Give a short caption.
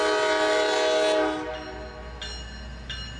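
Nathan K5LA multi-chime air horn on a GE Dash 9 locomotive sounding three blasts, long, short, long, for a grade crossing, with the crossing bell dinging in the gaps.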